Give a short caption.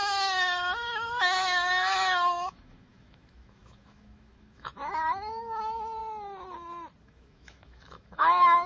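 Angry domestic cat yowling in long, drawn-out threatening calls with a wavering pitch, four in a row with short pauses between them.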